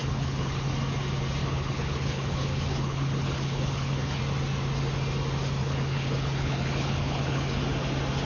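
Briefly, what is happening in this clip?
Helicopter engine and rotor noise heard from inside the cabin in flight.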